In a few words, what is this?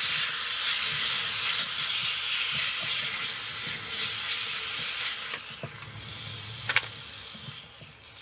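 knife chopping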